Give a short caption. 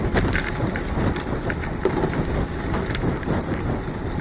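Wind buffeting the camera microphone over the tyre noise of a mountain bike rolling fast along a dirt track. A few sharp knocks stand out.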